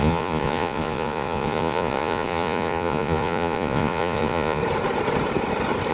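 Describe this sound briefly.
Outdoor propane wok burner running steadily under an empty wok that is being heated to burn off its oil for seasoning.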